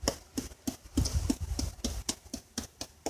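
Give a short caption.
Kitchen knife chopping repeatedly into a hand-held overripe papaya, scoring it into strips.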